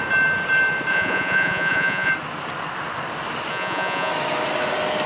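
Railroad crossing bell ringing in even strokes, about two a second, then cutting off a couple of seconds in as the gates reach upright, the sign that the crossing is clearing. Cars then drive over the crossing with a steady rush of engine and tyre noise that grows slightly.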